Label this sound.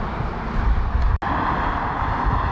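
ambient noise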